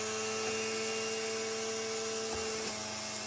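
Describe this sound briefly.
Centrifugal juicer motor running steadily with a pitched whine.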